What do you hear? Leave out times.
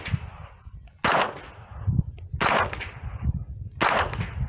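Smith & Wesson M&P 15-22 semi-automatic .22 LR rifle firing CCI Mini Mag rounds one at a time.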